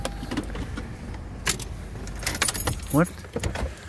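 Car engine idling in a parked car, a steady low rumble heard from inside the cabin, with scattered clicks and small rattles. A short thin tone sounds at the very start.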